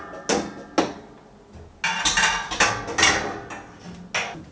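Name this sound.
power drill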